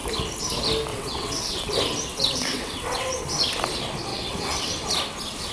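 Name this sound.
bird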